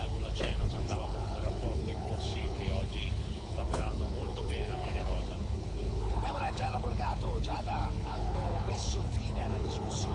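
Steady low rumble of idling vehicle engines, with indistinct voices in the background.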